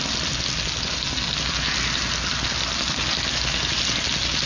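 Chicken breasts frying in a pan: a steady sizzling hiss with fine crackling.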